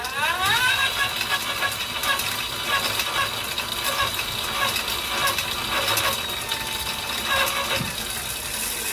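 A 24-volt electric bike kit motor spinning the bike's rear wheel with no load. Its whine rises as it speeds up in the first second, then runs steady with a regular ticking.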